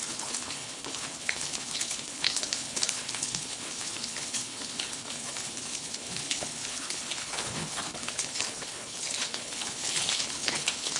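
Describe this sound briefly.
Pork belly fried rice sizzling on the hot plate of an electric smokeless grill.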